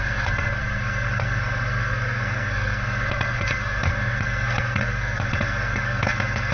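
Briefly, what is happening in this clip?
LaCie 500 GB 3.5-inch external hard disk working through a large file copy: rapid, irregular clicking and crackling like firecrackers over a steady whine and hum.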